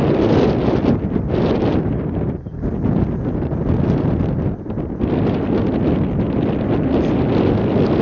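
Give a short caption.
Wind buffeting the camera microphone, a loud gusting rumble with brief lulls.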